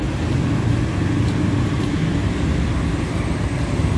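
Steady city street traffic noise: a low rumble of cars on the road.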